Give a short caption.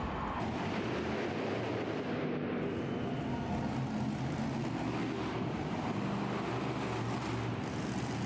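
Monster truck engines running hard and revving, the sound swelling and easing again several times as the trucks drive and jump.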